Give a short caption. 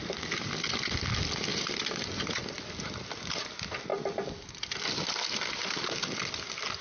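Eggs frying and sizzling in a nonstick pan, with the spatula scraping and tapping the pan as they are lifted out.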